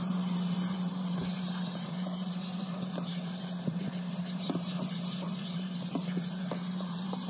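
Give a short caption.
Vacuum cleaner running steadily, a motor hum under a rushing hiss of air, with scattered small clicks as debris is sucked up or the nozzle knocks against the car's seats.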